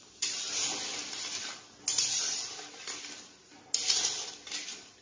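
A spatula stirring raw mango wedges through hot sugar water in a metal kadai. There are three strokes about a second and a half apart, each starting suddenly and fading away.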